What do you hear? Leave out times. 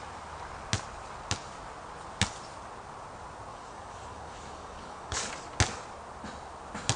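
A basketball hitting the hoop and bouncing on the court.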